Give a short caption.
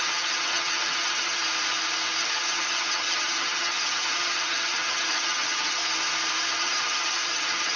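Metal lathe running steadily, its carbide insert taking a light spring cut on a steel PTO gear part built up with weld. A steady machine whine with several held tones over a hiss, unchanging throughout.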